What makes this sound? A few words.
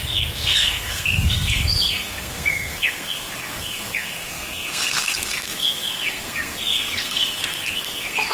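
birds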